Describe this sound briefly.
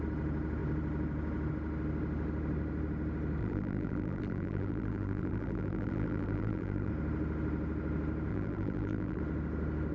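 Small passenger ferry's engine running steadily while the boat is under way: a constant low drone that holds an even pitch throughout.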